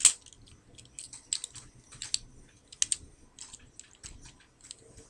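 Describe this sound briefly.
Plastic Transformers Generations War for Cybertron Optimus Prime figure being transformed by hand.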